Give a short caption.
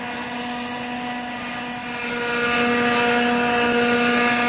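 Cormorant ducted-fan VTOL drone hovering and flying low, its fans giving a steady pitched hum.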